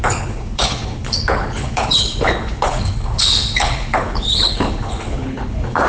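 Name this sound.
table tennis ball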